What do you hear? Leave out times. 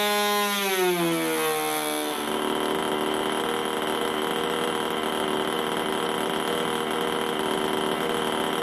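Late-1970s Thunder Tiger Series III .15 two-stroke glow engine turning an 8x6 propeller.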